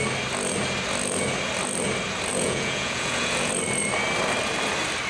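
Milwaukee SDS rotary hammer drill hammering a hole into a brick wall, running steadily and easing off at the end.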